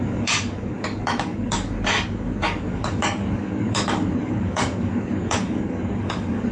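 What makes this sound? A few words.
spoon and bowl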